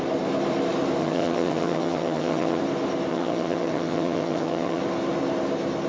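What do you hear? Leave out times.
Vapor blasting cabinet running: the steady hiss of the wet blast spray striking brake caliper parts, over the steady hum of the machine's motor.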